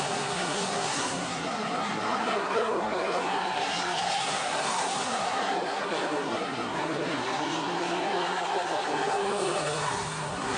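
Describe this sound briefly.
Several vintage modified race cars racing on a paved oval, their engines rising and falling in pitch as they power down the straights and lift for the turns, with more than one engine heard at once.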